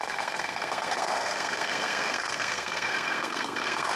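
A 500cc ATV engine running at low speed with a rapid, rough beat.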